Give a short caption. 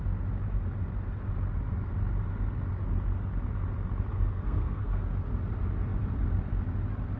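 Sport motorcycle engine running at low speed.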